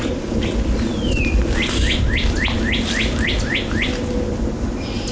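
A songbird singing: a falling whistled note about half a second in, then a quick series of about eight sharply rising notes, some four a second, and a short high steady whistle near the end.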